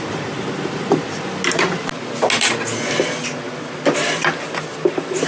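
A scattered series of light clicks and wooden knocks as a pencil, a wooden straightedge and a log are handled on a wooden workbench, with a short scratchy stroke near the end.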